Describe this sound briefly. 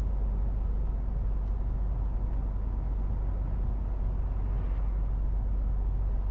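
A 2018 MAN TGX semi truck's diesel engine drones steadily under way, along with tyre and road noise.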